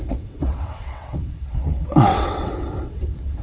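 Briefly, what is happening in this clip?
Plastic push rivets being pressed by hand into the rear parcel shelf trim of a car: fumbling handling noise with scattered clicks and knocks.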